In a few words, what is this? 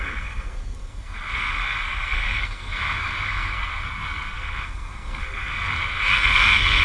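snow sliding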